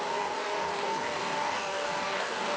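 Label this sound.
tractor engine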